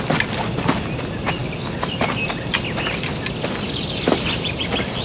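Scattered light clicks and knocks at an uneven pace, with one heavier knock about three and a half seconds in, over a faint steady hiss.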